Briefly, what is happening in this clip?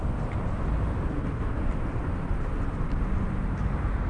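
Steady outdoor background noise: a low rumble under a broad hiss, with a few faint ticks now and then.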